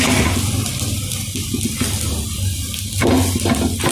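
Gram flour (besan) batter sizzling on a hot tawa while a wooden spatula scrapes and presses it against the pan. There is a louder scrape a little after three seconds.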